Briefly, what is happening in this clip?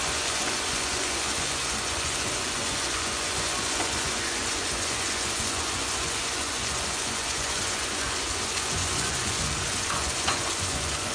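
Hot mustard oil sizzling in an aluminium frying pan.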